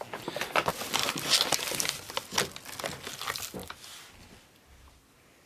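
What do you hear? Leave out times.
Plastic bags and a plastic packet crinkling and rustling as powder is spooned out of them. The rustling comes in two bouts.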